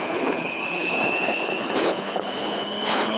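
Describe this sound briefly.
Electric motor and rotor of a Compass 7HV RC helicopter spooling up on the ground: a whine that rises slowly and steadily in pitch as the head gathers speed, with a few brief rushing noises.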